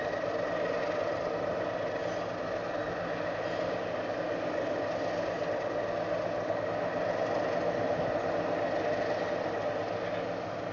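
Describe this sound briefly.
EWS Class 60 diesel locomotive's Mirrlees eight-cylinder engine running with a steady drone as it slowly hauls a train of hopper wagons.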